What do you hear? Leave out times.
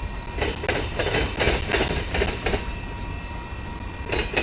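Diesel freight train rolling past: a steady low locomotive rumble.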